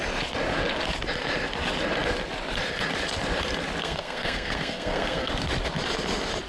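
Mountain bike riding over rough off-road ground: a steady rumble of tyres on dirt and stones, with many short clicks and knocks from the bike rattling over the bumps.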